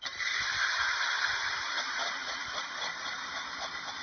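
Milwaukee 2704 M18 Fuel cordless hammer drill spinning an 8-inch Nils ice auger, its blades cutting down through the ice. The drill starts abruptly a moment in and then runs steadily at speed under load.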